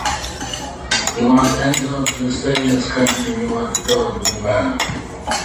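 Dishes and cutlery clinking: a string of sharp clinks, two or three a second.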